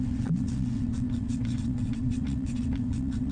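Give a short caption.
Light scratchy rustling and small ticks of things being handled on a table.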